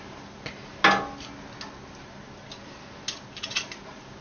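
Metal kitchen tongs clicking and tapping against a glass baking dish as onion rings are placed on the fish. There are a few light clicks, one louder clink with a brief ring about a second in, and a quick run of clicks near the end.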